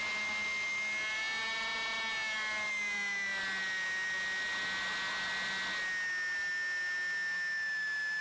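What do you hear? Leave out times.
Brushless electric motor and propeller of a ParkZone Striker RC delta wing in flight, heard from the onboard camera: a steady whine whose pitch follows the throttle.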